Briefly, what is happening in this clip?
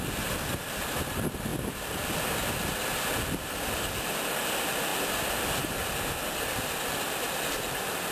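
Diesel engine of an inland motor cargo barge running steadily as it passes close by and moves off, with its propeller wash churning the water.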